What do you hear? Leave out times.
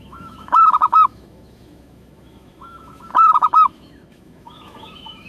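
Local zebra dove (perkutut) cooing.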